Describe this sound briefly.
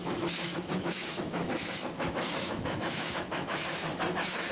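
Narrow-gauge steam locomotive working hard.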